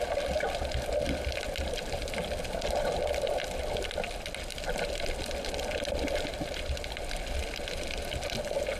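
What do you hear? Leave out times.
Water sloshing and trickling around a snorkeler's camera.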